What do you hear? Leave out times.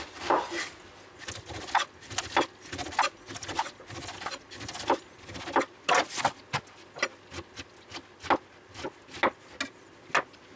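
Chef's knife slicing the rind off a fresh pineapple on a wooden cutting board.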